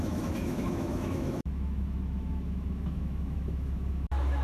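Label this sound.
diesel railcar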